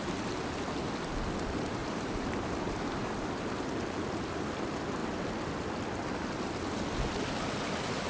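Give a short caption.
Whitewater rapids of the Cossatot River rushing steadily over rock ledges and boulders.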